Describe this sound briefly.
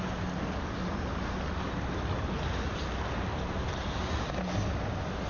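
Steady rushing noise of an indoor ice rink during a hockey game, with a low hum running through it.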